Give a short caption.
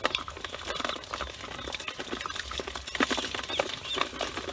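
Ducklings crowded in a bowl: a steady patter of small scratches and clicks from their feet and bills, with faint peeping.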